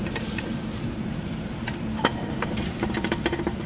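Steady low rumble of the truck's idling engine, under light clicks and crinkles of a plastic sheet being handled on a cast-metal tortilla press. One sharper click comes about two seconds in.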